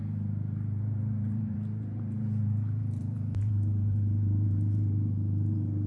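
A steady low motor hum that gets louder suddenly, with a click, about three seconds in.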